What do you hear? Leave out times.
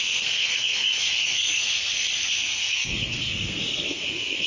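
A large flock of ducklings peeping continuously, a dense mass of high cheeping.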